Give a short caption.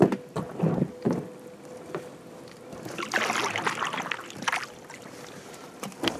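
A rope is handled and tied off at an inflatable boat's oar and oarlock. Scattered knocks and clicks on the boat and oar.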